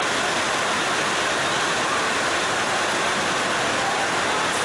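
Steady, loud hiss of heavy rain falling, unbroken throughout.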